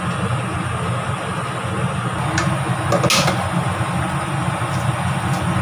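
Kitchen utensils handled over a frying pan: a few sharp clicks and one louder clack a little past three seconds in, then light snips as kitchen scissors cut spring onion into the pan. A steady low hum runs underneath.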